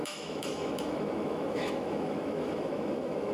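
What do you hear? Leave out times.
Ball-peen hammer striking red-hot steel on the anvil block: a few single blows.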